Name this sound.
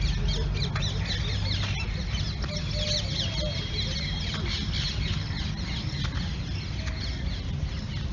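birds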